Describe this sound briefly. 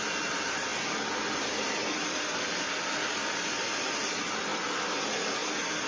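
Handheld hair dryer running steadily, blowing air over the hair during a round-brush blow-dry, with a faint steady whine under the rush of air.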